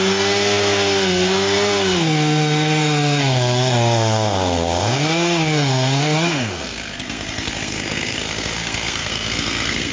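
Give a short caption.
Stihl chainsaw cutting into a tree trunk at full throttle, its revs wavering under load.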